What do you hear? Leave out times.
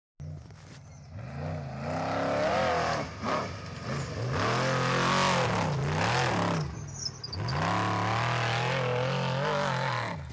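Trophy Truck race engine revving hard as the truck races past close by, its pitch climbing and dropping again and again with throttle and gear changes.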